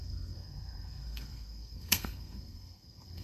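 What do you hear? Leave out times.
Insects droning with a steady high-pitched buzz over a low outdoor rumble.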